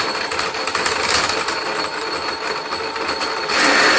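Mains-powered willow-rod splitting machine running, a steady motor hum with a thin high whine, as willow rods are fed through and split lengthwise into strips. The rods rasp through the cutters, with a few sharp clicks early on and a louder stretch of rasping starting about three and a half seconds in.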